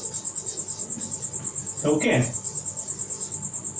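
A steady, high-pitched pulsing trill, about seven pulses a second, runs under the room tone throughout, insect-like in character. A man says "okay" about two seconds in.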